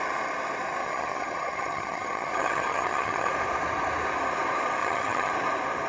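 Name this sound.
gas torch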